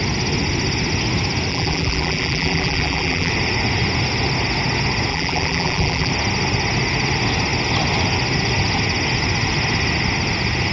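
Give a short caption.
Steady outdoor bush ambience: a continuous high-pitched insect drone over a low rumble, with a few faint chirps here and there.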